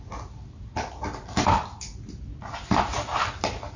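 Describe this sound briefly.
Scissors scraping and snipping through packing tape on a small cardboard box.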